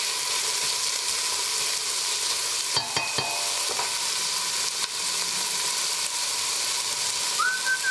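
Chopped onions and celery sizzling as they sweat in a hot stainless steel stockpot, stirred with a wooden spatula, with a few knocks of the spatula on the pot about two and a half seconds in. A short whistled note near the end.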